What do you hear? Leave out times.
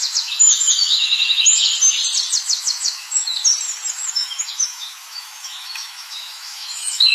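Birds chirping and trilling in bursts with quieter gaps between them, thin and high-pitched with no low end.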